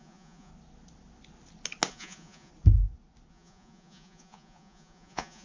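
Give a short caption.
Plastic squeeze tubes of seasoning paste handled on a kitchen counter: a few light plastic clicks.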